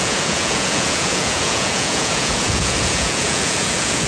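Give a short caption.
Steady, even rush of a waterfall, a hiss spread across all pitches.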